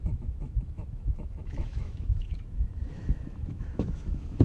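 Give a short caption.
Wind rumbling on the microphone, with scattered knocks and thumps of a landing-net pole and gear against a plastic fishing kayak's hull.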